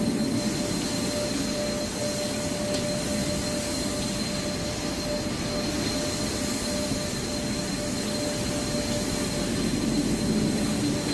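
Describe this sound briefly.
Metro train standing at a platform with its doors open, its onboard equipment giving a steady hum and rush of noise with a high steady whine throughout.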